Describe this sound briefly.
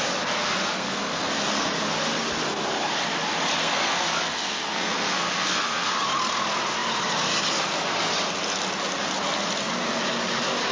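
Engines of several Hotstox oval racing cars running on the track, a steady mass of engine and tyre noise with engine notes rising and falling as the cars pass.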